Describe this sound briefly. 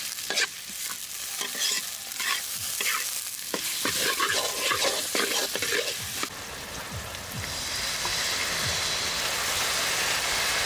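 Metal spatula scraping and clattering against a wok while stirring sliced pig tongue frying in sauce.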